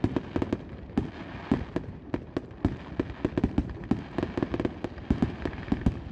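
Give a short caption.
Aerial fireworks display: shells bursting in quick succession, a dense barrage of bangs and crackling.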